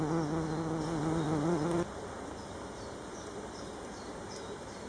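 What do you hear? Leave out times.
A bee buzzing in flight among flowers.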